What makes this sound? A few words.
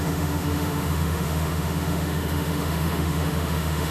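bulldozer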